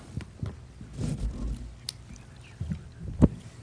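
Room noise with scattered soft clicks and knocks, a dull low thud a little over a second in, and one sharp knock about three and a half seconds in, the loudest sound.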